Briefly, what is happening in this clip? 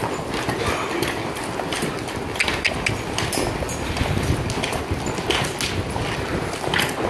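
Hoofbeats of several saddled horses walking on arena sand.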